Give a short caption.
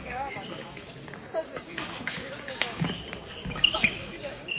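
A badminton rally in a sports hall: rackets hit the shuttlecock back and forth, with sharp impacts and footfalls on the court floor, and voices in the background.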